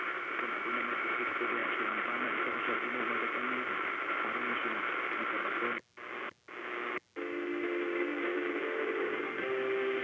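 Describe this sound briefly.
Distant AM broadcast station received at night on a portable radio: a faint, fading voice buried in heavy static.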